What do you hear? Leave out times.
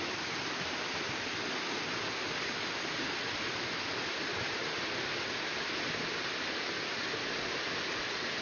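Waterfall of about 100 feet, water pouring down a rock face onto rocks and into a pool.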